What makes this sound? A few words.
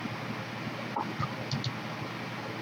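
computer mouse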